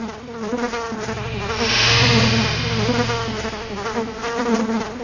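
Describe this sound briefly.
A fly buzzing around, its pitch wavering as it moves.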